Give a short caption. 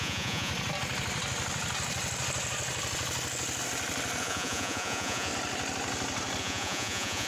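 Road rollers' diesel engines running steadily as they compact a road: a pneumatic-tyred roller on fresh asphalt and a small walk-behind drum roller.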